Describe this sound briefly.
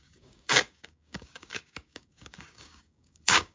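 Banco scratch cards being bent and torn apart along their perforations: irregular sharp card snaps and short tears, with rustling of the handled cards in between.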